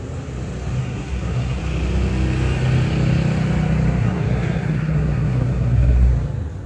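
A motor vehicle driving past, its engine and tyre noise swelling over a few seconds, then falling away sharply about six and a half seconds in.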